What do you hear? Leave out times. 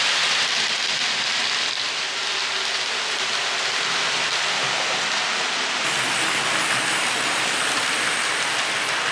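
HO scale model trains rolling on the track, the small metal wheels making a steady, dense rattling hiss.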